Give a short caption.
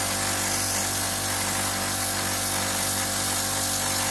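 Pressure washer running steadily: its motor hums evenly under the hiss of the water jet spraying across the walkway floor.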